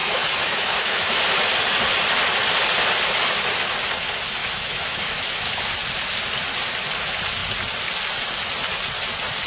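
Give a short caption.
Hailstorm.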